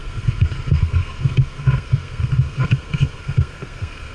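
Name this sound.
kayak handling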